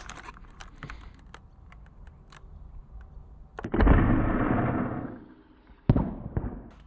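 ZWQ S100 Nerf sniper blaster firing a dart about four seconds in: a loud sudden burst that dies away over about a second and a half. A single sharp knock follows about two seconds later, with a few light handling clicks before the shot.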